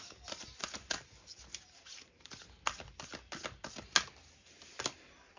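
A tarot deck handled by hand, cards flicked and slid off the deck with a run of light, irregular clicks and snaps. The sharpest snap comes a little after the middle.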